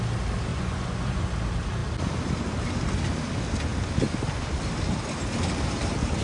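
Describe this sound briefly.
Steady low rumble of vehicle engines in slow road traffic.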